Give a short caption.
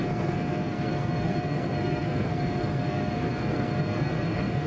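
Cabin noise of a Boeing 787-9 airliner with GEnx-1B engines in the climb after takeoff: a steady, even rush of engine and airflow noise with a constant mid-pitched hum and a faint high whine.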